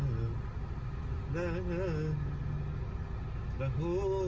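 Road and engine noise inside a moving car, a steady low rumble. A voice sings drawn-out, wavering phrases over it, once about one and a half seconds in and again near the end.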